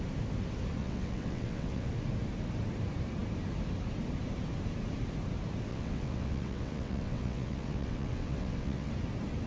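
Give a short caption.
Swollen, muddy floodwater rushing over a low weir, a steady, unbroken rushing noise.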